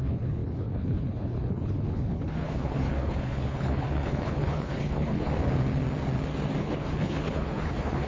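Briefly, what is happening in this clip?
Onboard sound of single-cylinder 150–160 cc motorcycles held at full throttle on a top-speed run, the engine note high and climbing slowly, with wind rushing over the microphone.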